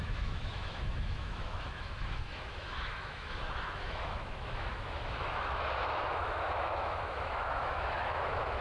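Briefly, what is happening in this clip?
Airbus A320 jet landing and rolling out along the runway: a steady low engine rumble.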